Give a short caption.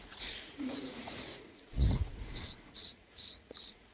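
A cricket chirping.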